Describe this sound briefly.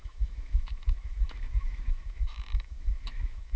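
Boat noise at sea picked up by a body-worn camera: a heavy, uneven low rumble and buffeting, with a faint steady hum above it.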